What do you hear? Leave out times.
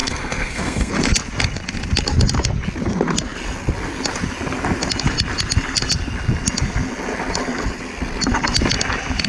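Bicycle riding over rough ground: rapid, irregular clicks and clatter from the bike, over steady noise.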